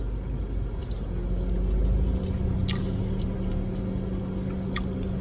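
Chewing a mouthful of California roll sushi, with two small mouth clicks, over a steady low vehicle hum.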